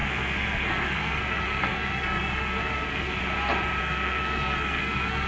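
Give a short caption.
Hyundai wheeled excavator's diesel engine running under load, with a steady whine over it as the hydraulics work the boom to lift the machine onto a flatbed truck.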